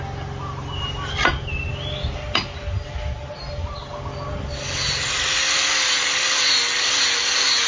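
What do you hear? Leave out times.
Steel rasp filing a rosewood axe handle in quick repeated strokes.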